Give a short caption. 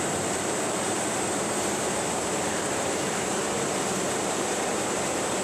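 FMB Omega semi-automatic hydraulic band saw running steadily while cutting solid metal bar, with a constant high-pitched whine.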